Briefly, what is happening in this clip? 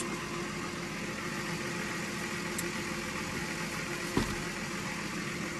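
Tractor engine running steadily, heard from inside the closed cab as a constant drone with a low hum.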